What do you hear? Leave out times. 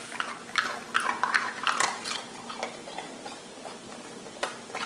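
Cocker spaniel crunching an ice cube, in three bouts of quick, crisp crunches.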